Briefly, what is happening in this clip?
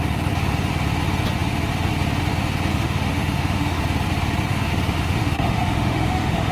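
Large band sawmill running steadily, its blade sawing lengthwise through a teak log.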